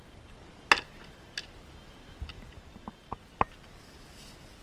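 Blows knocking against round wooden shields in sparring: a handful of sharp knocks, the loudest about a second in and several more in quick succession later.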